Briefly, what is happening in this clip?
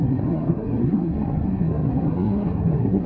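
Freight train of covered grain hopper cars rolling past, steel wheels on the rails making a loud, steady noise.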